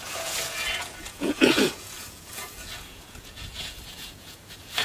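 Rustling and scraping as a plastic board is handled and laid over a hole in loose soil. A short pitched call sounds about one and a half seconds in, the loudest moment, and a sharp knock comes near the end.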